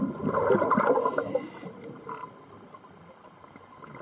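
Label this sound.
scuba bubbles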